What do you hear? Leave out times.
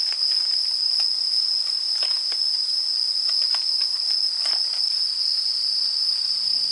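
A chorus of crickets chirring, a continuous high trill that holds steady throughout.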